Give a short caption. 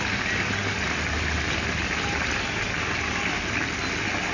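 Batter-coated squid pieces deep-frying in hot oil: a steady, even sizzle.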